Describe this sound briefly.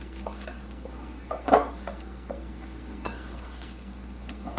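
A plate clinking and tapping against the rim of a crockpot as sliced bell pepper strips are pushed off it into the pot by hand: a few light taps.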